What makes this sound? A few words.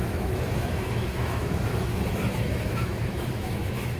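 freight train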